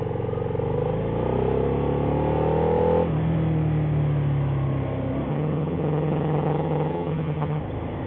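Harley-Davidson Night Rod Special's V-twin engine accelerating hard: the pitch rises steadily, drops sharply at a gear change about three seconds in, then climbs again and drops once more near the end.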